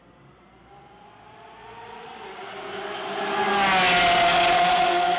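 Lamborghini Aventador's V12 at full throttle, approaching and passing close by. It grows steadily louder to a peak about three and a half seconds in, where its note drops in pitch as it goes past, and it begins to fade near the end.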